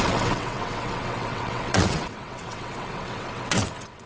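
Hammer blows striking a truck's front fender and red marker light: three sharp bangs about two seconds apart, with red pieces of the light's lens breaking off.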